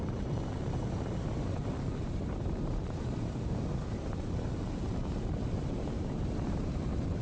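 Steady wind rush and low rumble on the camera's built-in microphone of a motorcycle riding along a road, with the bike's running noise mixed in.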